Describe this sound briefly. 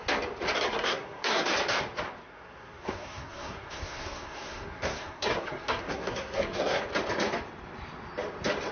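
Grill brush scraping and scrubbing the grates of a gas barbecue in quick, irregular strokes.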